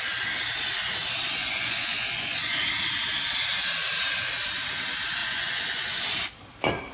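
Aerosol brake cleaner spraying in a long, steady hiss as it washes down the brake parts, cutting off abruptly about six seconds in. A click and then a louder knock follow near the end.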